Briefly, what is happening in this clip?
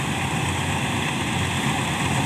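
Malkit 997 combine harvester running steadily while harvesting rice: a dense, unbroken drone of engine and threshing machinery that grows slowly louder.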